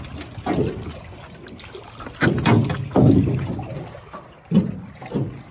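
Knocks and thumps on a small metal fishing boat's hull: one about half a second in, the loudest two close together about halfway through, then three lighter ones near the end.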